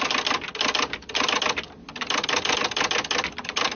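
Rapid mechanical clicking and clattering, like typewriter keys, in two long runs with a short lull about two seconds in.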